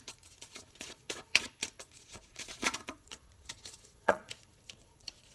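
A deck of oracle cards being shuffled by hand: an irregular run of light clicks and snaps as the cards slide and strike against each other. There is a sharper snap under one and a half seconds in and another a little past the middle.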